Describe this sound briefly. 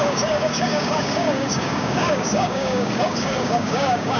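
Several BriSCA F1 stock cars' big V8 engines racing round the track: a continuous loud wash of engine notes rising and falling as the cars pass, with scattered sharp clicks.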